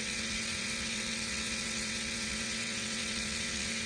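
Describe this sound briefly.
Air compressor running steadily with a droning motor hum, under the high hiss of compressed air through a gravity-feed paint spray gun during spraying.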